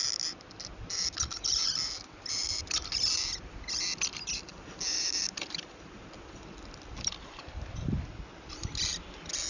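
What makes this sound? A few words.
cordless drill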